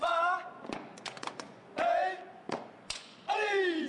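Step routine: three short shouted chant calls about a second and a half apart, with sharp hand claps and body slaps rapping out between them.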